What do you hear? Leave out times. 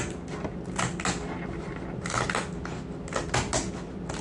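Scissors cutting through a tough slatted mat.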